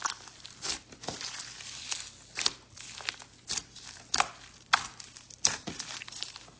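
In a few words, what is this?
slime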